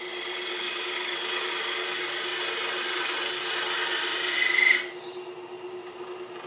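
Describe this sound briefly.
Lathe turning soft white maple while a turning tool cuts it: a steady cutting hiss over the lathe's steady hum.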